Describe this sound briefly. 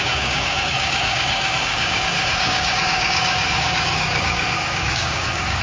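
Bottle belt conveyor running: its drive motor and belt make a steady mechanical running noise.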